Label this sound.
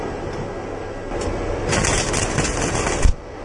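arc welder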